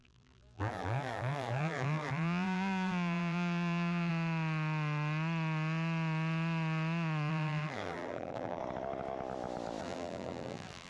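Top-handle chainsaw revved in a few quick bursts about a second in, then held at full throttle for about five seconds while cutting into a tree trunk, its pitch sagging slightly under load. About eight seconds in the throttle is let off and the sound drops and fades away over the next few seconds.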